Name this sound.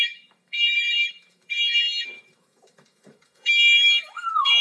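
smoke alarm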